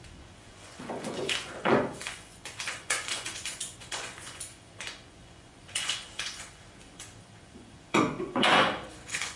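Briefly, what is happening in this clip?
A stainless steel mixing bowl being handled on a wooden table: a scatter of clanks and knocks, three of them louder, the last with a short metallic ring.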